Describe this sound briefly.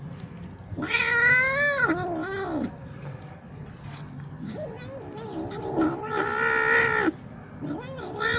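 Kitten giving long, drawn-out wailing meows, about four in a row with short gaps between, over a shared plate of food. Typical of a cat that does not want to share its food with the others.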